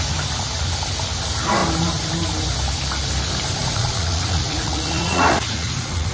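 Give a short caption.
Potato pieces deep-frying in hot oil in an iron kadai.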